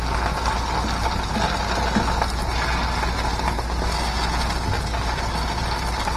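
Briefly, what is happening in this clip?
Shredded purple-potato pancake frying in oil in a frying pan, a steady sizzle over a constant low hum.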